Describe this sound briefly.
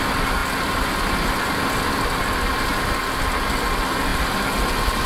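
Heavy harvest machinery running steadily in the field: a combine harvester and a tracked tractor give a continuous engine and machinery drone.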